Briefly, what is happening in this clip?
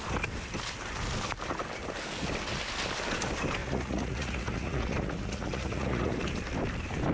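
Wind buffeting the microphone of a mountain bike descending fast on a rough dirt trail, mixed with the rumble of the tyres over the ground and a steady stream of small rattles and clicks from the bike.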